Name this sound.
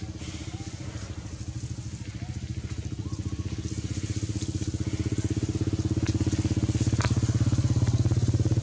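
engine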